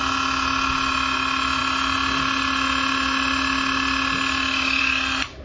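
Small cordless rotary tool with a cut-off wheel, running at high speed with a steady whine as it is used to trim a big toenail, then switched off suddenly about five seconds in.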